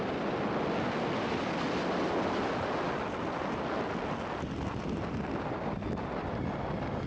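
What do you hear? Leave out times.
Wind rushing over the microphone of a motorcycle being ridden, a steady loud roar with the engine faintly underneath.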